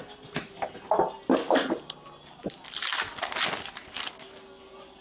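Trading cards being handled and shuffled, with light flicks and rustles, then a crackly burst about two and a half seconds in as a foil card-pack wrapper is crinkled.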